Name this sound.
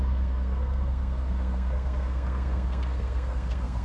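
outboard motor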